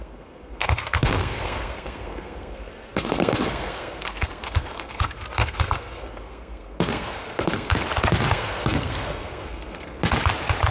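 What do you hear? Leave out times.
Aerial firework shells bursting in quick, irregular succession: sharp bangs, often several close together, each with an echoing tail.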